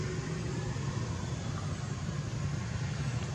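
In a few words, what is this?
engine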